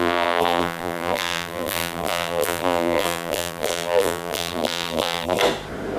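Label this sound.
magnetic balls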